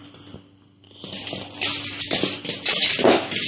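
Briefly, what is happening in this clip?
A chihuahua's claws patter and scrabble on a hardwood floor.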